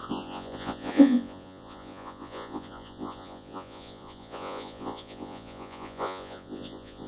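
Small dog eating cooked zucchini noodles from a plastic tub held out to it: chewing and licking, with scattered small clicks of teeth and snout against the plastic. One short, loud sound about a second in.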